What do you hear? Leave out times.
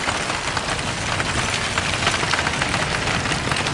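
Advancing blocky lava flow front crackling and clinking without pause, like breaking glass, as its cooling crust cracks and loose blocks shift and tumble.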